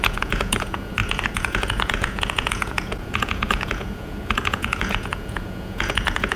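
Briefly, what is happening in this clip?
Fast typing on a Royal Kludge RK84 mechanical keyboard with stock brown tactile switches lubed with Krytox 205g0, Durock films, band-aid, tempest and case-foam mods, giving a muted, thocky keystroke sound.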